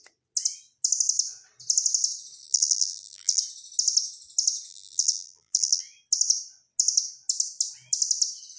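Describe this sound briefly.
A caged blue nuthatch singing actively: bursts of very rapid, high trills, repeated almost without pause, with quick falling chirps between them.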